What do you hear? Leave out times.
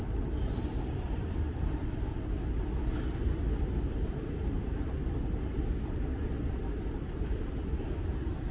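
Airport moving walkway running underfoot: a steady low rumble from its tread and drive.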